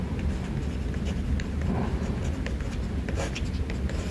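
Fountain pen nib scratching faintly on paper in a series of short strokes as a word is written in capital letters.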